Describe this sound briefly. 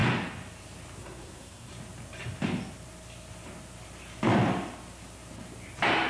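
Metal folding chairs knocking against a stage floor as they are moved and tipped.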